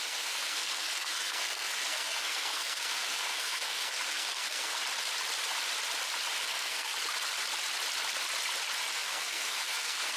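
Small woodland stream pouring over a log in a little cascade and splashing steadily into a shallow pool.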